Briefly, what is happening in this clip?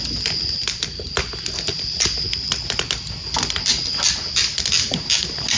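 Crackling wood fire: irregular sharp pops and snaps of burning logs over a low rumble of flames, a few pops standing out louder.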